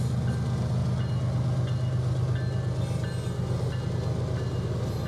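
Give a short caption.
Norfolk Southern freight train's diesel locomotives approaching and passing, their engine drone growing louder.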